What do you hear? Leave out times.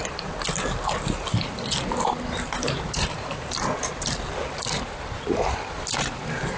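Close-up eating sounds of people eating by hand: chewing and lip smacks with irregular sharp clicks and crunches, some from a cooked shrimp's shell being peeled.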